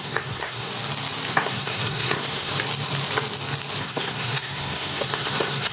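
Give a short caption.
Diced carrot, ham, hot dog, mushrooms and chicken frying in oil in a non-stick frying pan: a steady sizzle full of small crackles.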